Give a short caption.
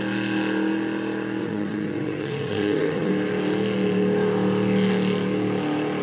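Mud-bog truck's engine held at high revs as it plows through a mud pit.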